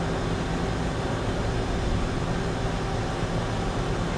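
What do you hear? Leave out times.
Mazak Quick Turn 200 CNC lathe running with a steady hum of several held tones.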